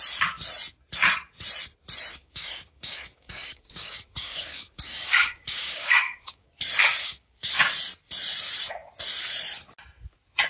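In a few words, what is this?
spray gun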